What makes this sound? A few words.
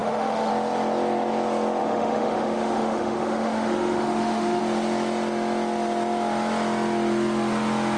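truck engine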